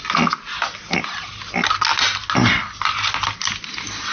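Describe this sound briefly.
Scattered plastic clicks, knocks and rattles of a pistol-grip RC transmitter being handled and turned over in the hands, with a few short low vocal grunts between them.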